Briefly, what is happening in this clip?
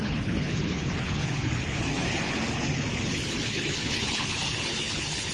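Steady, loud rumble of engines on an airport runway: a DHL Boeing 757 cargo jet rolling out on its emergency landing, with fire trucks driving past.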